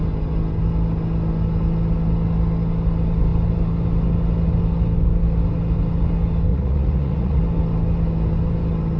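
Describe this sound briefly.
2012 Triumph Bonneville SE's 865 cc parallel-twin engine running through a British Customs Predator exhaust under way, heard close at the exhaust.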